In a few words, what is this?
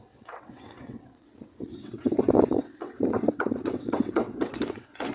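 woodworking tool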